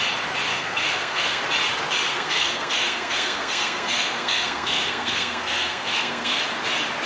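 O scale model train running on its track: a steady rumble with a hissing pulse repeating about four times a second.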